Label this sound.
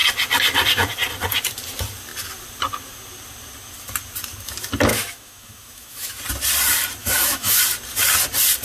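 glue bottle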